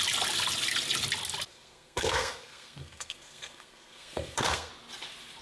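Kitchen tap running as a whole fish is rinsed under it, the water cutting off suddenly about one and a half seconds in. Then two loud thuds a couple of seconds apart, with a few small knocks between.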